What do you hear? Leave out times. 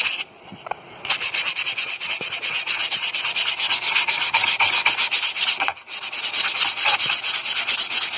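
Hand scrubbing on the metal exhaust heat shield of a Honda NX400 Falcon motorcycle, a steady back-and-forth rubbing that stops briefly a few times. This is the shield being polished toward a mirror shine.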